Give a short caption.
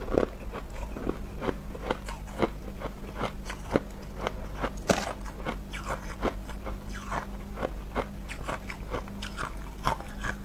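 Close-up biting and chewing of a frozen block of crushed ice: dense, sharp crunches and crackles one after another, over a steady low hum.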